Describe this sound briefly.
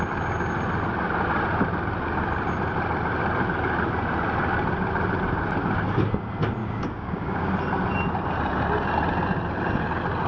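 Heavy diesel engines of a tractor and crane truck running steadily.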